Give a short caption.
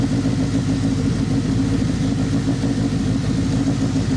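Turbocharged Subaru flat-four engine fitted with aftermarket Crower camshafts, idling steadily with the hood open.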